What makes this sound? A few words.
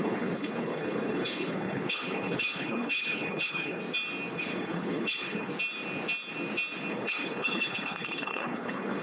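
hammer on anvil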